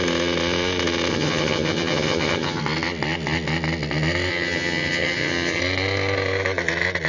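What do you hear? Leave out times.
Small model aircraft engine running steadily in flight.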